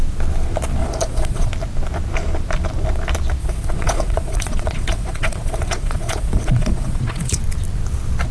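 A person chewing a soft sponge muffin with cream filling up close: a bite, then steady chewing with many small, sharp mouth clicks.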